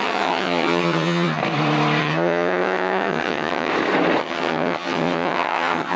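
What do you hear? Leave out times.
Ford Escort RS Cosworth Group A rally cars' turbocharged four-cylinder engines at full throttle, revving up and falling back through gear changes, with tyre noise on the stage surface.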